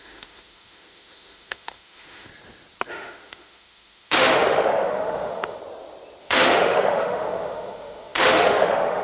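Benelli M4 Tactical 12-gauge semi-automatic shotgun firing three shots about two seconds apart, each report ringing out and dying away slowly, after two light clicks of gun handling. The loads are cheap 3 dram-equivalent Winchester Universal birdshot, which fail to feed in this string.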